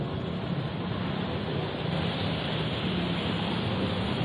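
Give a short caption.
Floodwater rushing and splashing as a bus and motorbikes drive through a flooded street, with a low engine rumble under the steady wash of water.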